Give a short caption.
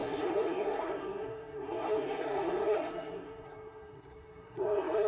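Freight locomotive air horn, a multi-note chord, sounding repeatedly as a CSX GE AC4400CW approaches.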